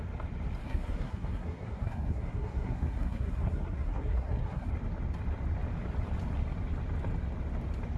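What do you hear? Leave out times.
Steady low wind rumble buffeting a cell phone's microphone in a moving car, mixed with the car's running and road noise.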